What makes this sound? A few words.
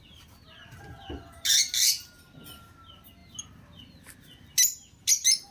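lovebird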